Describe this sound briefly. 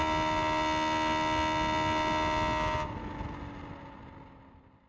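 Single-seater racing car's engine heard onboard, accelerating in several pulls with the pitch climbing and dropping sharply at each upshift.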